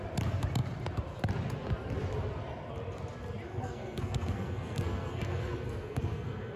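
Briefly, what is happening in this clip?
Overlapping voices echo in a gymnasium as coaches and players talk in huddles, with a basketball thudding now and then on the hardwood floor. Two short, high whistle blasts sound.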